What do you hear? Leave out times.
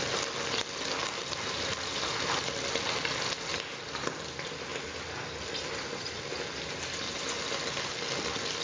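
Hot cooking oil sizzling and spattering in a pot, a dense steady hiss.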